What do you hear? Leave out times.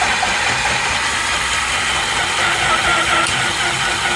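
Electric drill with a 5 mm twist bit running steadily as it drills through the metal tab of a small spinner target, with a wavering squeal of bit on metal in the later part.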